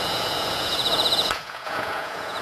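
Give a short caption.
Distant aerial firework shells bursting.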